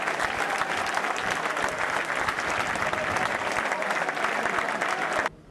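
Crowd of football supporters applauding, a dense patter of many hands clapping, which cuts off suddenly about five and a half seconds in.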